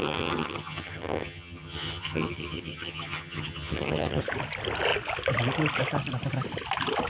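Shallow river water sloshing and splashing as hands grope under a boulder and a two-pole hand net is worked through the water, with scattered small splashes.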